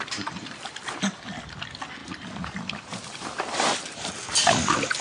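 American Bully dogs eating from a feeder bowl: irregular chewing and smacking sounds, louder near the end.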